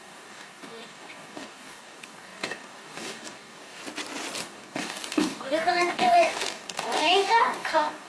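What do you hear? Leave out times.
Gift wrapping paper and ribbon crinkling and rustling as a present is unwrapped, mostly faint.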